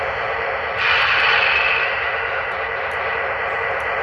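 Lionel RailSounds 5.0 diesel prime mover sound playing from an O-gauge MTH DDA40X model locomotive as it runs along the track. The steady engine sound gets louder about half a second in.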